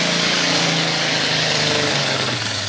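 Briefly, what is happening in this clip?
Pro Stock pulling tractor's turbocharged diesel engine running hard under load with a steady deep drone.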